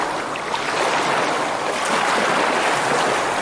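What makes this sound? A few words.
ocean waves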